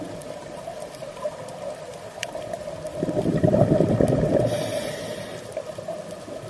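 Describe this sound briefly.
Scuba diver breathing underwater.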